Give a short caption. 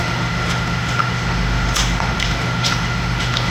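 A person chewing and eating meat picked up by hand, with occasional short sharp clicks and mouth smacks, over a steady electrical hum.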